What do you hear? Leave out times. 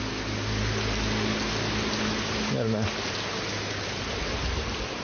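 Heavy rain falling steadily, an even hiss of drops on the ground and roofs.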